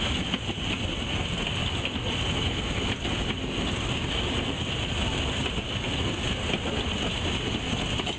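Steam locomotive running under way, heard from the footplate: a loud, steady running noise with no pauses.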